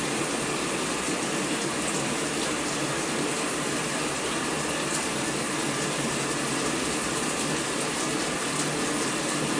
401 South Lucas Street - Early morning bathroom routine